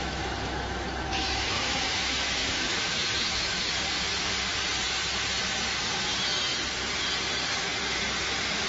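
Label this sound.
hiss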